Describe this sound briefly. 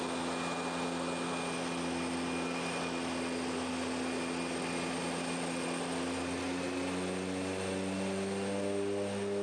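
De Havilland Canada DHC-6 Twin Otter's PT6A turboprop engines and propellers heard inside the cabin in flight: a loud, steady drone with a low hum.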